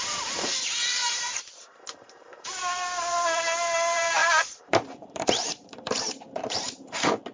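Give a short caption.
Workshop tool work: several loud runs of a power tool.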